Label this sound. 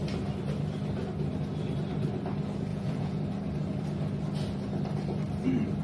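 machine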